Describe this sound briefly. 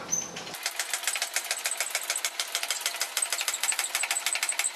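Hydraulic scissor lift being pumped up under a load. A few separate clicks and knocks come first.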